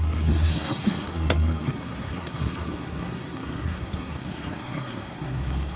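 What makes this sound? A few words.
wheel loader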